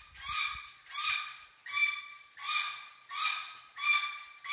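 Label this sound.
engine hoist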